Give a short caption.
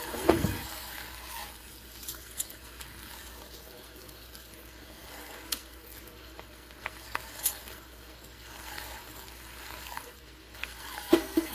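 Hand-washing dishes in a stainless-steel sink of soapy water: water sloshing and splashing, with scattered clinks and knocks of a metal utensil and a glass against each other and the sink.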